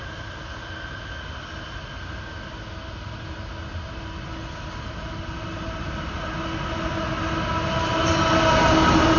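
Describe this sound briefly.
Diesel freight train led by Pacific National locomotives approaching and passing close by. The engine drone.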